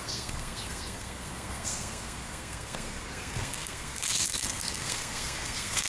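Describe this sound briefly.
Outdoor park ambience.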